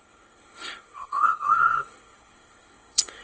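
A person whistling a few short notes that step upward in pitch, lasting about a second.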